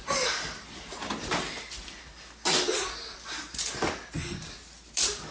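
Scuffling of a sweatshirt play-fight: fabric swishing and flapping as sweatshirts are swung and hit, with footsteps on carpet, in short bursts about once a second and two louder thumps near the end.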